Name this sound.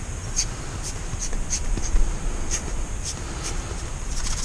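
balancing beads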